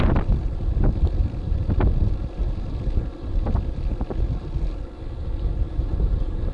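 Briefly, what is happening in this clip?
Wind buffeting the microphone of a bicycle-mounted camera while riding on city pavement, with steady road rumble.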